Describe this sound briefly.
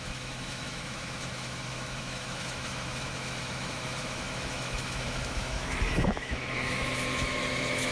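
John Deere 8295R tractor's diesel engine running steadily while it pulls a KMC peanut inverter digging through dry, very hard soil.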